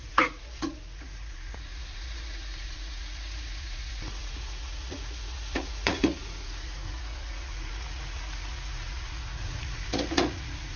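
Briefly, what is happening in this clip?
A steel spoon stirring vegetables in a frying pan over a steady frying sizzle, with sharp clinks of the spoon against the pan.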